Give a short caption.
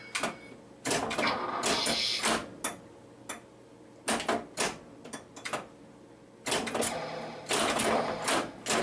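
Flash Gordon pinball machine in play: sharp clacks of flippers, bumpers and targets firing as the ball is struck. They come in busy clusters.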